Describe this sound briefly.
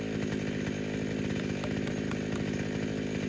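Pioneer P60 two-stroke chainsaw mounted on a log mill, idling steadily with no cutting load.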